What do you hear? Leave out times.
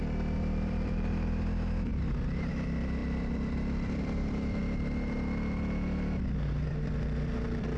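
Motorcycle engine running under way, its pitch rising and falling several times as the rider changes speed and gears.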